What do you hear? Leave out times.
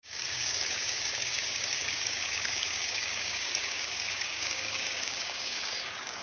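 Steady rushing of water flowing in a small stream or irrigation channel.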